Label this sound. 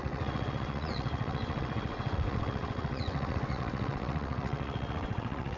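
engine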